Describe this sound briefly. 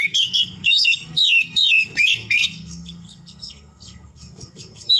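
Male oriental magpie-robin singing.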